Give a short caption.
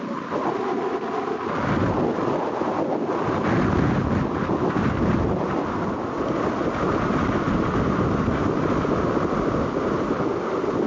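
Steady loud rush of wind buffeting the microphone aboard a moving boat at sea, mixed with water and engine noise.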